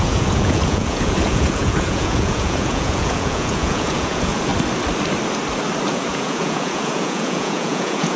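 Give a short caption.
Steady rush of water spilling over a concrete dam spillway and across its apron.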